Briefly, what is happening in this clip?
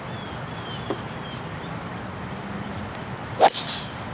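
A 3-wood striking a golf ball off the tee.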